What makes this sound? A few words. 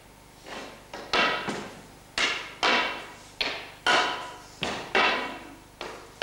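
knocking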